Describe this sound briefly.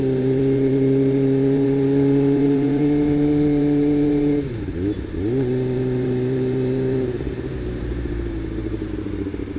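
Kawasaki Ninja ZX-25R's 250 cc inline-four engine through a Best3 aftermarket exhaust, ridden at part throttle.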